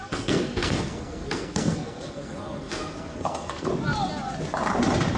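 A bowling ball knocking down onto the lane and rolling toward the pins, then a crash as it knocks down all but two of them, amid voices in the hall.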